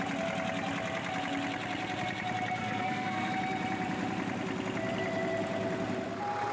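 Vintage tractor engines chugging steadily as the tractors drive past at low speed, with a few held whining tones above the engine beat.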